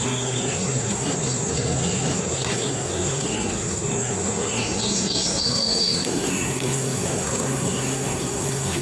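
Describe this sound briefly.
Steady high trill of crickets.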